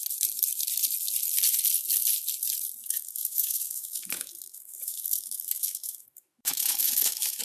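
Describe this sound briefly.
Aluminium foil crinkling and tearing as it is handled and folded around food, in several long stretches of crackling with short gaps between.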